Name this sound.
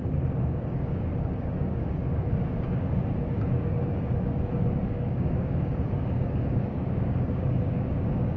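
truck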